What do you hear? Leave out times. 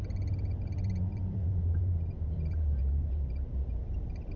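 Coach bus engine rumbling low and heavy, heard from inside the cabin as the bus moves slowly, its pitch rising and falling a little as it manoeuvres. Faint high chirps repeat at intervals over it.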